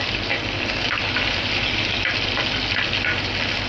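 Finely chopped onions sizzling in hot oil with cumin and carom seeds, a steady frying hiss, while a spatula stirs and scrapes the pan about eight times.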